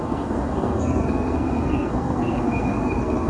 Soundscapes > Nature
AMBForst-Samsung Galaxy Smartphone, MCU Suburban, Birdsong, Distant Weedwhacker in Middle Nicholas Judy TDC
A suburban forest birdsong with distant weedwhacker in the middle of a soundtrack.
distant, nature, forest, weedwhacker, Phone-recording, suburban, birdsong, ambience, field-recording